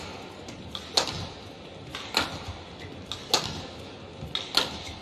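Badminton rackets striking a shuttlecock in a rally: five sharp hits about a second apart, with fainter ticks between them.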